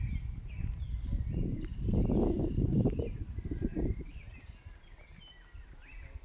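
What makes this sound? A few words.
birds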